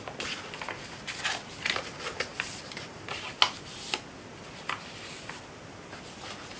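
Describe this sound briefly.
A sheet of printer paper being folded and creased by hand.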